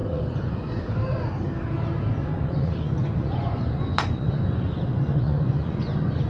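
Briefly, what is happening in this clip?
Birds calling in short scattered chirps over a steady low hum of town background noise.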